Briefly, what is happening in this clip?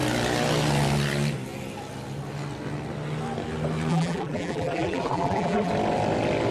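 Racing quad bike engines revving up and down hard as the quads lap the track, the pitch climbing and dropping again and again. The sound jumps abruptly a few times.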